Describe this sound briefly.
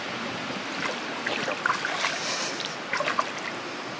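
Monkey splashing about in pond water.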